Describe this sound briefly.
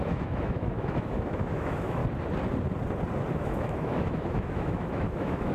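Loud, steady wind rush on the microphone of a camera riding on a moving motorcycle, with the bike's engine and road noise underneath.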